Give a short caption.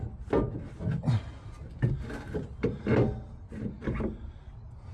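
Knocks, clunks and short scrapes of a front steering knuckle and hub being manoeuvred onto the ball joint of a new lower control arm.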